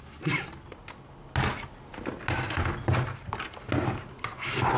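Plastic Polaroid box-type instant cameras being handled and set down on a desk: several separate knocks and thunks with handling rustle between them.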